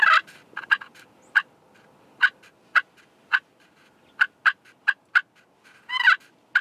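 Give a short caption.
Turkey slate (pot) friction call worked with a wooden striker, playing hen purrs and clucks to call in a tom. Three longer purring notes stand among about twenty short, sharp single clucks, spaced unevenly.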